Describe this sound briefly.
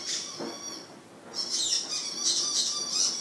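Dog's squeaky toy squeaking over and over as the puppy plays with it, in long runs of quick high-pitched squeaks broken by a few short pauses.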